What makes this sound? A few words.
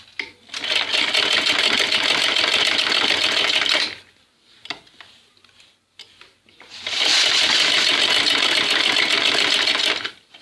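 sewing machine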